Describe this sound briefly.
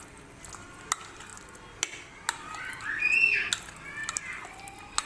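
A spoon stirring thick custard and cream with fruit cocktail and jelly cubes in a glass bowl: soft squelching with scattered light clicks of the spoon against the glass.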